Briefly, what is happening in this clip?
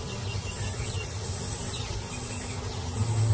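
Insects chirping and buzzing over a steady hiss.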